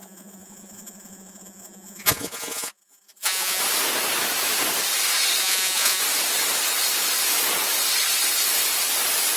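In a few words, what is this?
air blow gun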